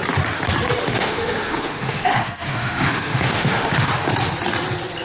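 Futsal play on an indoor hall floor: the ball being kicked and thudding on the hard court, shoes squeaking in short high squeals, and players' voices calling out.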